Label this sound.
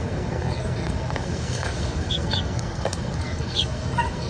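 bird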